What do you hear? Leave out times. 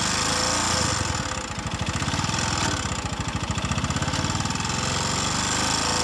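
Brand-new cruiser motorcycle's engine running at idle with a loud clattering rattle. It is the sign of a fault after the engine died suddenly and smoked.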